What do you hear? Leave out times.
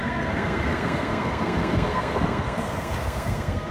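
Deutsche Bahn ICE high-speed train pulling into the station and rolling past close by, a steady rumble of wheels on the rails.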